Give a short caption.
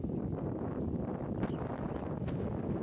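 Wind blowing across the microphone: a loud, steady low rumble.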